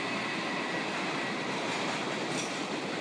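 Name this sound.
freight train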